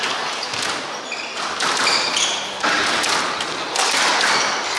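Squash rally: the ball struck by rackets and smacking off the walls, a sharp crack every second or so, with short high squeaks of court shoes on the wooden floor.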